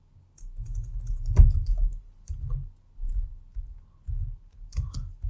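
Typing on a computer keyboard: an irregular run of key clicks with dull thumps, starting about half a second in and stopping shortly before the end.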